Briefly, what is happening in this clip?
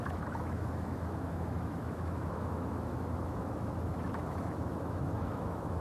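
Small waves lapping on a pebble lakeshore.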